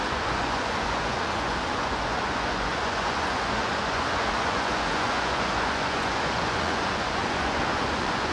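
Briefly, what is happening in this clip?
Steady rain falling on wet paving, an even hiss that holds without a break, with a low rumble underneath.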